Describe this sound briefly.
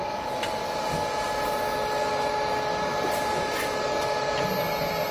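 CNC router running with a steady high-pitched hum.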